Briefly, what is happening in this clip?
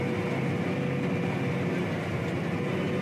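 Tractor engine running steadily under load, heard from inside the cab as an even drone with a low hum.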